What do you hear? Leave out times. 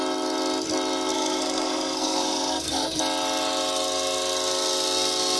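Air horn of a GE 80-ton diesel switcher, sounding a steady chord of several tones.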